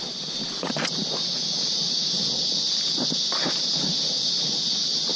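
Steady high-pitched drone of forest insects, growing a little louder about a second in. Irregular footsteps on a dirt trail land over it, the loudest about a second in.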